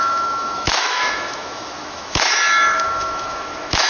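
Three .22 pistol shots about a second and a half apart, each hit followed by the clear ringing of a steel target.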